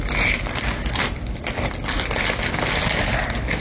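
Clear plastic bag crinkling as hands open it and reach in for a sneaker, an irregular crackle that gets busier in the second half.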